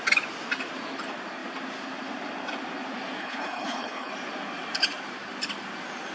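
Steady outdoor background noise, like a distant traffic hum, with a few short sharp clicks: two near the start, one in the middle and two about four and a half seconds in.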